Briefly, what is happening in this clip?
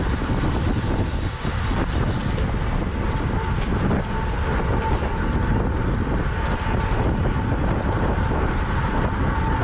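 Wind rushing over a bike-mounted camera's microphone at racing speed, mixed with road-bike tyre noise on asphalt, with a thin steady tone over it.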